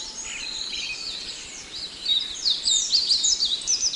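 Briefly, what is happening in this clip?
A dense chorus of small birds chirping: a steady stream of quick, high, falling notes from many birds at once.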